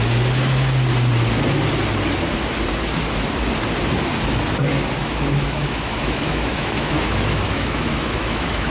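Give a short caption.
Heavy downpour: a steady hiss of rain falling on a flooded street and on running runoff water.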